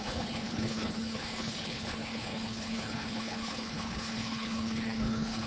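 Hydraulic clothes baler's electric motor and pump running steadily: a constant low hum over an even rushing noise, with a short low thud about five seconds in.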